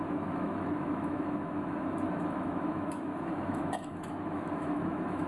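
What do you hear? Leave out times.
Steady machine-like hum and rumble in a kitchen.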